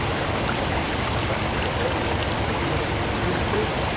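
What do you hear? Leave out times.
Floodwater from a broken water main flowing steadily over a concrete sidewalk and curb, welling up through the cracks between the slabs.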